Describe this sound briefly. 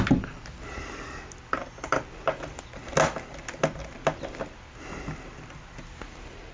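Scattered light clicks and knocks of a screwdriver and a particleboard drawer being handled on a wooden workbench while the drawer's side-track screws are taken out.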